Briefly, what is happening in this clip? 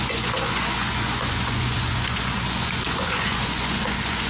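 Tindora (ivy gourd) strips frying in hot oil in a steel pan: a steady sizzle with scattered small pops and crackles, as a slotted spoon stirs and lifts the pieces.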